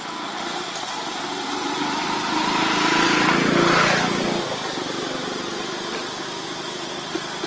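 A motor vehicle engine passing by, swelling to its loudest about two and a half to three and a half seconds in and then fading, over a steady outdoor background. Two short clicks near the end.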